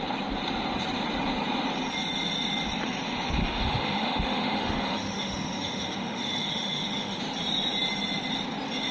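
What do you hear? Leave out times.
Train hauled by a BCU-30 electric locomotive running past on the track: a steady rumble of wheels on rail.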